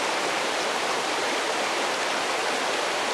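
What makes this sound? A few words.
water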